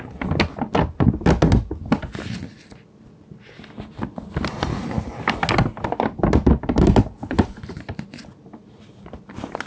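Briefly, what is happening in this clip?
Stiff, water-damaged magazine pages crinkling and crackling as they are turned by hand, about five page turns with short pauses between them.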